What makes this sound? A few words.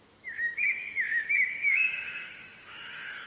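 bird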